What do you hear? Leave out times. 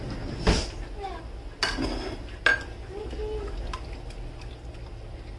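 Kitchen clatter: several sharp clinks and knocks of a metal measuring cup and dishes on the counter.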